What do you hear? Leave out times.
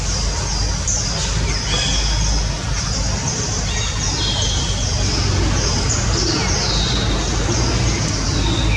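Birds chirping in short, high, repeated notes, with a few falling whistles among them, over a steady low rumble.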